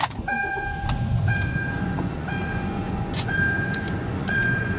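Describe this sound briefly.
2011 Kia Optima being started.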